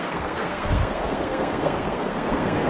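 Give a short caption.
Small ocean waves washing and lapping around a wading angler, rising and falling, with wind buffeting the microphone.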